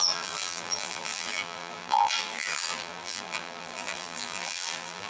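Spark plug socket on an extension and socket wrench clinking and clicking as spark plugs are loosened from the engine's plug wells. Scattered sharp metal clicks, a few louder ones about two to two and a half seconds in, with short rasping scrapes near the start and about four and a half seconds in.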